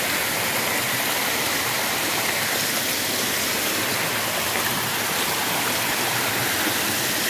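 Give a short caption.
Small mountain stream rushing and splashing over boulders in little cascades.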